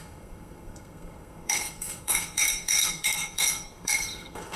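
A spoon scraping and knocking against a ceramic bowl as batter is scraped out. About one and a half seconds in come about eight sharp clinks, roughly three a second.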